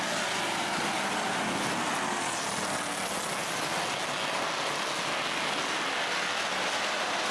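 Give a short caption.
A pack of street stock race cars running around an oval track, a dense continuous engine din with engine pitch rising and falling as cars pass.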